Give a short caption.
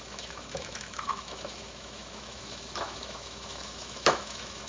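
Eggs frying in a pan, a steady sizzle, with a few sharp knocks over it.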